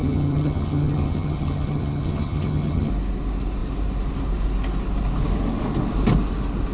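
A car driving slowly, heard from inside the cabin as a steady low engine and road rumble. Near the end there are two sharp clicks, under a second apart, the first the louder.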